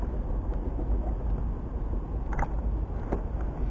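Wind buffeting the microphone, a steady low rumble, with two short clicks in the second half.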